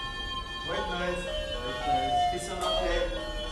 ACO, 14th Floor, 365Hennessy Road, Wanchai, Hong-Kong
香港島 Hong Kong